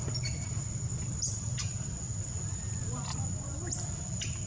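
A small kitten's high, squeaky mews, two of them about two and a half seconds apart, each rising and then falling in pitch, over a steady high drone of forest insects.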